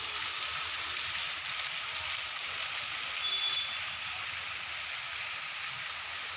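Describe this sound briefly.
Decorative fountain's water jets splashing into their basin: a steady rush of falling water, with a low hum underneath and a few faint, short high chirps.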